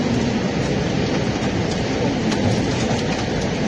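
Steady background rumble and hiss with no distinct events.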